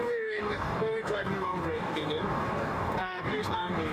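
A man's voice talking inside the cabin of a moving van, over steady road and engine noise.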